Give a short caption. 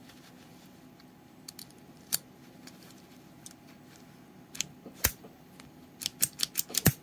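Sharp metallic clicks from a 1:3 scale metal 1911 keychain toy pistol as its slide is worked by hand: a few scattered clicks.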